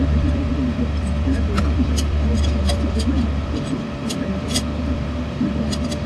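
Scattered sharp metal clicks and taps as hand tools work on a Harken roller-furler drum, over a steady low hum that stops about three and a half seconds in.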